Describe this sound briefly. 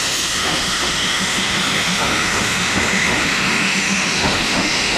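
Steam locomotive letting off a loud, steady hiss of steam.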